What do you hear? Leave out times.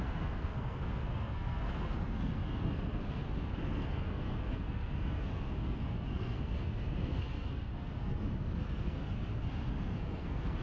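A car driving along a road: steady engine, tyre and wind noise.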